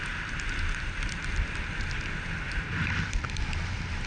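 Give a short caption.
Skis sliding over firm, packed snow: a steady scraping hiss, with low wind rumble on the microphone and scattered clicks.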